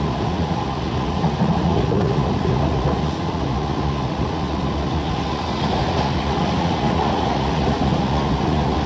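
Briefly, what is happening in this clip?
Inside-the-car running noise of an Odakyu 1000 series electric train at speed.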